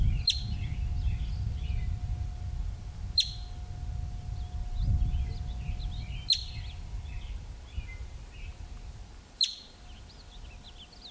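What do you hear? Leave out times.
Yellow-bellied marmot giving its alarm call.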